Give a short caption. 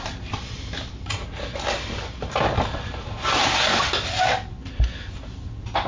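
A cardboard toy box being opened by hand.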